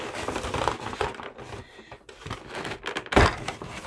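Cardboard and clear plastic figure packaging being handled and pulled about, crinkling and rustling, with a sharp click at the start and one loud thump about three and a half seconds in.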